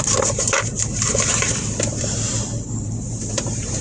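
Light rustling and scattered clicks of tarot cards being handled and gathered up after the deck spilled, over a low steady hum.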